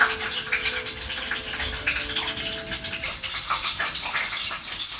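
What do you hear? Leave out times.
Freshly broiled fish sizzling in its foil wrap: a steady, fine crackling hiss with many tiny pops.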